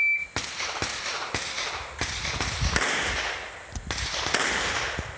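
A shot timer beeps once, then a Springfield XD(M) 5.25 9mm pistol fires a string of shots, about two a second.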